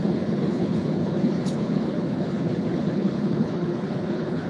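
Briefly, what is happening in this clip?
Car running, heard from inside the cabin: a steady low rumble with a few faint ticks.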